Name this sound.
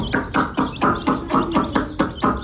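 animal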